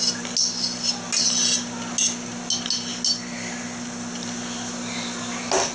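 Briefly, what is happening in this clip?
A serving utensil clinking and scraping against a stainless steel saucepan and a plate as cooked carrot slices are spooned out.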